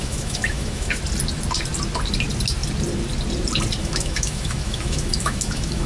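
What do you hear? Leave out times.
Old gasoline dripping from a broken valve on an old generator into a drain pan of fuel.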